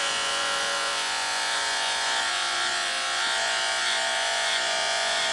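Cordless Remington beard trimmer running with a steady buzz as it trims the hair behind the ear.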